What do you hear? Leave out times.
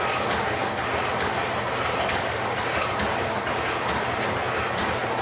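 A vintage Marvel power hacksaw and a Harbor Freight horizontal bandsaw both running under power, cutting 1½ by ⅛ inch angle stock: a steady, continuous mechanical noise of motors and blades, with faint repeating clicks from the machinery.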